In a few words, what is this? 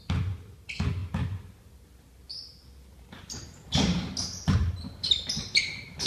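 basketball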